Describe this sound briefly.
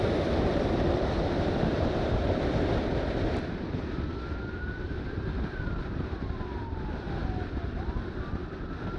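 Motorcycle riding at road speed, with wind rushing over the microphone and a steady engine and road drone.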